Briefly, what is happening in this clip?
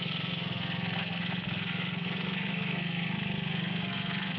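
Small motorcycle engine running steadily as the bike is ridden, a loud, even drone that hardly changes in pitch.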